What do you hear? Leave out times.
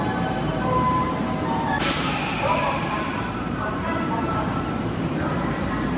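Tokyo Metro 02 series subway train standing at an underground platform, with a steady rushing hum from the train and station.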